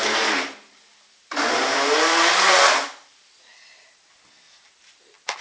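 Electric RC speedboat's motor and propeller spun up out of the water in three short whirring bursts. The middle burst is the longest, about a second and a half, with its pitch shifting as it runs.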